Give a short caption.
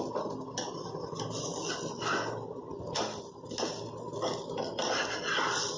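A spatula scraping and clinking against a flat frying pan (tawa) as an adai is loosened and lifted off, many separate knocks and scrapes over a steady low hiss.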